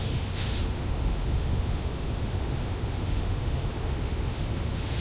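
Wind buffeting the microphone: a steady low rumble, with a brief high hiss about half a second in.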